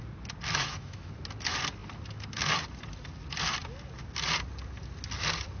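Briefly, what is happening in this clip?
Model cement mixer truck's drum turning to discharge its load, with a steady low hum.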